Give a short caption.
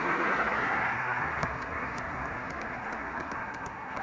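Road traffic passing on the adjacent road.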